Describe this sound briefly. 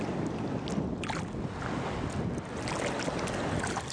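Sea water rushing and splashing past a moving boat's hull, with wind buffeting the microphone.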